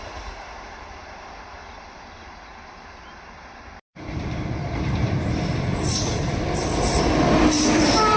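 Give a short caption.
Indian Railways train passing close by.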